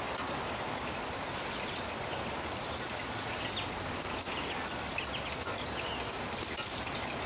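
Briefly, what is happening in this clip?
Steady, faint garden ambience with a soft water-like hiss and a few faint bird chirps.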